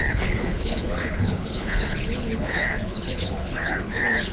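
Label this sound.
crow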